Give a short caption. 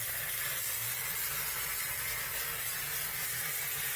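Mortar plastering machine running.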